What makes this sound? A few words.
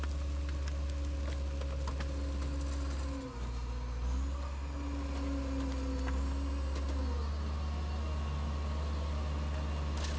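skidder engine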